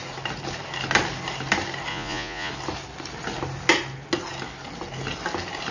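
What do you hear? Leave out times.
Metal slotted spatula stirring and scraping thick banana halwa around a stainless steel pot.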